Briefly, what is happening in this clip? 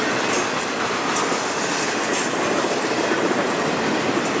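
Freight train cars rolling past on a curve: steel wheels on rail make a steady rumble and rattle, with clicking over the rail joints and a faint wheel squeal.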